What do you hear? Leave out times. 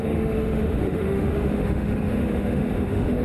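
Snowmobile engine running steadily at cruising speed, heard from on board the sled, over a constant rushing noise. The engine's pitch drifts up and down slightly a few times as the throttle changes.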